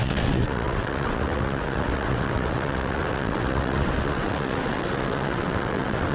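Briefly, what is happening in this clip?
Heavy ocean surf, waves breaking and churning, with wind rumbling on the microphone.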